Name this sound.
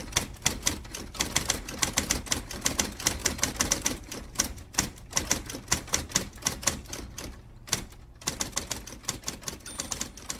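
typewriter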